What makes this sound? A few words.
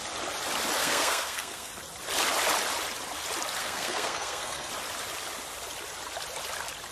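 water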